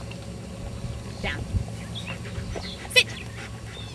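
A woman's spoken dog commands, 'Down' and then a sharper 'Sit', over a steady low background rumble.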